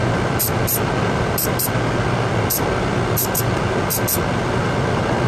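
Aerosol can of Rust-Oleum silver metallic spray paint fired in short bursts: about ten quick hisses at irregular spacing, over a steady low hum.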